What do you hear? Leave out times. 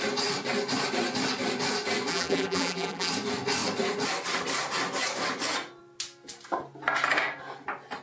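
Hand filing on a metal part of a Stanley No. 1 hand plane, clamped in a wooden vise.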